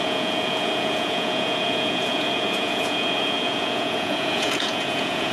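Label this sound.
fan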